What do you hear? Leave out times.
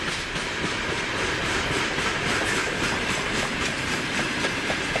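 Loaded freight train's wagons rolling past, the wheels clattering rhythmically over the rail joints.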